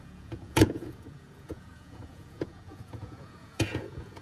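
Pliers knocking and clicking against a car's fuel pump retaining ring on top of the fuel tank while the ring is worked loose: two sharp knocks about three seconds apart, with lighter clicks between.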